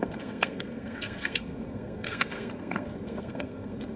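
A picture book's page being turned and handled: soft, scattered paper rustles and crinkles with a few faint clicks.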